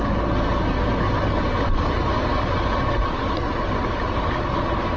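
Land Rover Defender driving at steady speed: even engine and road noise, with two brief low thumps about two and three seconds in.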